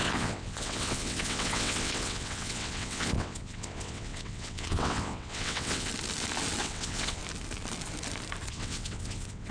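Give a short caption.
Hands squeezing, pressing and crumbling loose dyed gym chalk powder: a run of soft crunching, crackling swishes with a few sharp clicks.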